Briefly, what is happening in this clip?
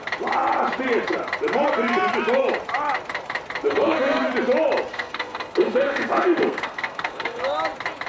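Vintage tractor engine idling with an even knocking beat, under almost continuous talking.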